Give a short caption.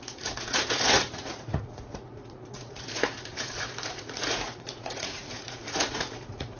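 Plastic wrappers of trading card packs crinkling and tearing as they are opened by hand, in irregular bursts of rustling, with the cards handled between them.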